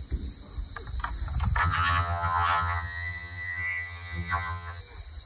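Bull elk bugling: a call rises about one and a half seconds in and climbs into a long, high whistle that steps up slightly before breaking off about four and a half seconds in. A low rumble and a steady high insect chorus run underneath.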